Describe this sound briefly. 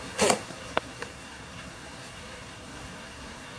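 Cats eating chopped raw chicken from steel plates.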